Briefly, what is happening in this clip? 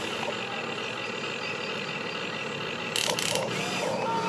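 Huina RC excavator's electric motors and plastic-and-metal gearing whining in short runs at several different pitches as it slews and works its boom and arm, with steady gear chatter and a few sharp clicks.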